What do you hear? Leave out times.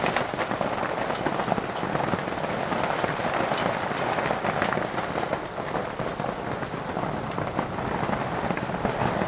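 Heavy rain with hail beating on the roof overhead: a dense, steady patter dotted with many sharp individual strikes.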